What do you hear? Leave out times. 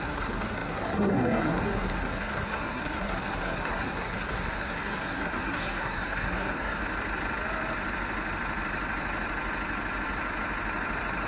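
Steady city street traffic noise, a continuous wash of vehicle sound.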